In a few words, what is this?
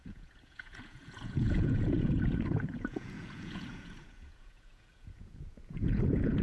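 water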